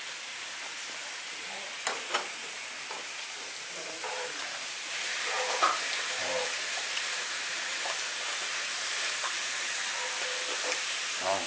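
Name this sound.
sizzling meat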